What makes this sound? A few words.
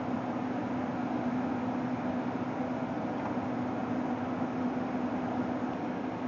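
machine hum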